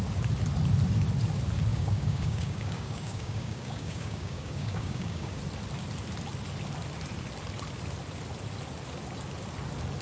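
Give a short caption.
Steady heavy rain with rolling thunder.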